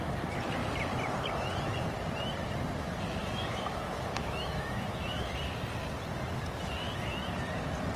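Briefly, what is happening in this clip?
Low, steady rumble of a distant twin-engine jet airliner at takeoff power as it lifts off and climbs away. Over it, birds give repeated short rising chirps.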